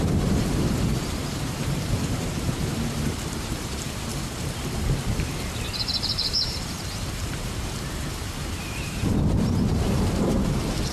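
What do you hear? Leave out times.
Steady rain falling through a thunderstorm.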